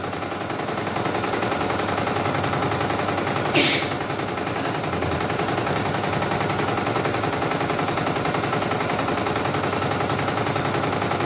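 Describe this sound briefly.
CNY E900 computerized embroidery machine stitching at speed, a fast, even needle clatter, on a test run after its mainboard was replaced.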